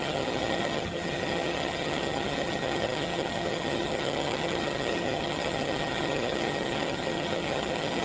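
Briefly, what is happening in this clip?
F-16 fighter jet's engine heard from inside the cockpit, a loud, steady mix of engine and airflow noise with a faint steady whine as the jet rolls along the runway.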